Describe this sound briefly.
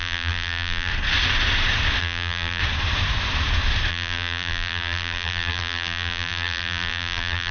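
Wind buffeting the camera microphone as a bicycle descends at speed.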